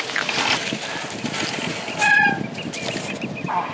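A short, pitched animal call about two seconds in, and a briefer one near the end, over light clicking steps on wet sand.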